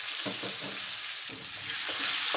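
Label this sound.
frying onions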